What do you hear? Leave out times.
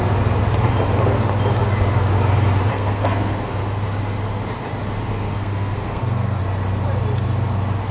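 Diesel engines of heavy construction machinery, a hydraulic excavator and crane, running steadily with a low drone.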